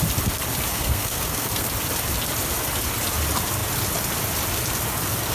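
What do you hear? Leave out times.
Thunderstorm rain falling steadily.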